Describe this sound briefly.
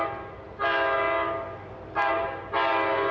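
An approaching NJ Transit Geep diesel locomotive sounds its horn in the grade-crossing pattern.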